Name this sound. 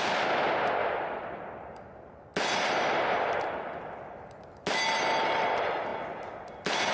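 revolver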